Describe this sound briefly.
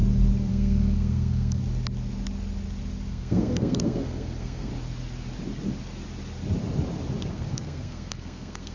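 Thunderstorm: thunder rolling over steady rain.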